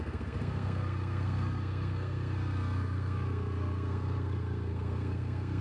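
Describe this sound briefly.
ATV engine running as the four-wheeler drives through snow.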